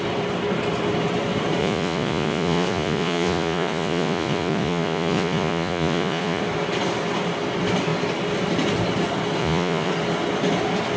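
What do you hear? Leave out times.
A Miami Metrorail car heard from inside while it runs along elevated track: steady wheel-on-rail running noise with a whine from the traction motors that slowly drifts in pitch. A few sharp clacks from the rails come through.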